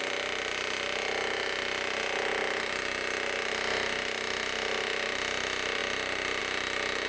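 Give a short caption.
Pneumatic rivet gun hammering a red-hot rivet into a streetcar's metal frame: a steady, rapid machine-gun hammering with no break.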